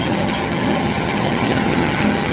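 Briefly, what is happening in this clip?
Kubota DC-105X combine harvester's diesel engine and threshing machinery running under load while it cuts rice, a steady drone.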